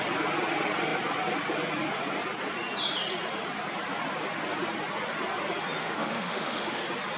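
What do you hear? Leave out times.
Steady outdoor background hiss with a few short, high bird chirps.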